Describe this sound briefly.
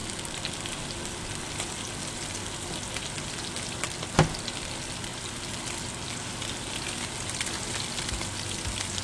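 Cornstarch-coated barracuda pieces sizzling steadily as they pan-fry in oil in a skillet.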